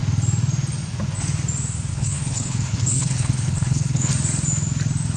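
A steady low engine drone, like a motor running nearby, with faint high-pitched chirps above it.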